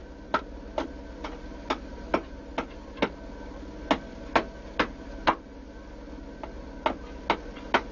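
Wooden-handled adze chopping into a wooden carving, steady blows about two a second with two short pauses, over a steady low hum.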